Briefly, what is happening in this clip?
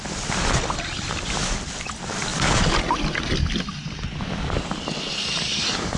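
Shallow sea water sloshing and splashing around a wading fly angler.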